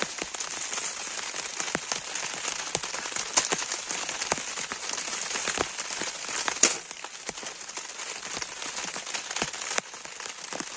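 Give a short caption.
Steady rain pattering on a tent, with scattered sharp drop taps.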